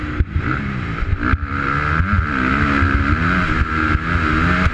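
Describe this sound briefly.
2004 Honda CRF250R's single-cylinder four-stroke engine under riding load, its pitch climbing and dropping again and again as the throttle is opened and shut through the turns and gear changes. Frequent brief knocks and buffets run through it.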